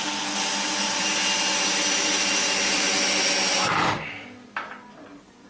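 Hand-held power drill running steadily into a wooden panel for about four seconds with a faint motor whine, then stopping with a sharp knock. A few light clicks follow.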